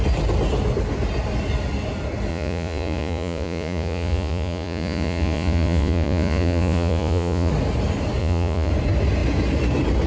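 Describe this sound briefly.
Autorack freight cars rolling past close by: a steady, loud rumble of steel wheels on the rails.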